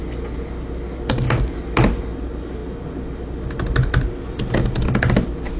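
Typing on a computer keyboard: a few separate keystrokes about a second in, then a quicker run of several keys from about three and a half seconds in.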